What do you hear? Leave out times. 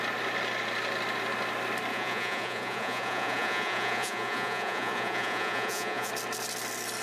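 Jet wood lathe running with a steady motor hum as it spins a cardboard motor mount tube with plywood centering rings.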